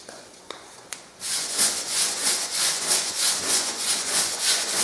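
Paintbrush brushing diluted PVA onto a sanded wall as a sealing coat, in quick back-and-forth strokes: a rhythmic swishing of about three strokes a second that starts about one and a half seconds in. Before it come a few light clicks.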